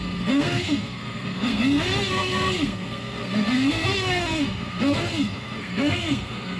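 HongNor nitro engine in a radio-controlled car, revved in a string of throttle blips, each rising in pitch and dropping back to idle. Some are short stabs and two are held for about a second, with the blips coming quicker near the end.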